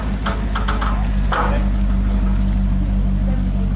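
Maserati GranTurismo's V8 running at a low, steady idle as the car creeps slowly forward. A few faint clicks, then a short sharp noise about one and a half seconds in.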